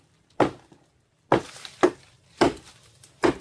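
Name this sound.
chopping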